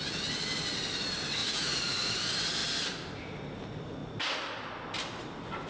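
Cordless drill running for about three seconds, its whine wavering up and down in pitch, followed a little over a second later by one sharp knock and a few faint clicks.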